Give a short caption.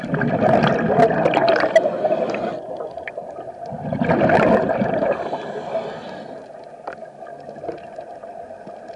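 Scuba regulator exhaust bubbles heard underwater.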